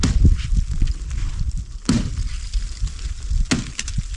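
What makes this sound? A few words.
axe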